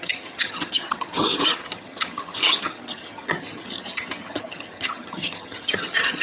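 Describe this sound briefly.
Close-up chewing and wet mouth sounds of a person eating beef bone marrow, with many short smacks and clicks.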